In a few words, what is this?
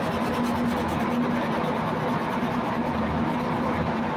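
marker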